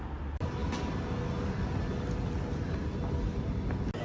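Loud, steady rumble and noise of the London Underground's Piccadilly line, from a train and station, heard in short clips cut together. The sound breaks off abruptly about half a second in and again near the end.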